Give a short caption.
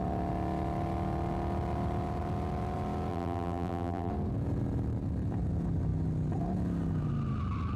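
A motor vehicle engine revving.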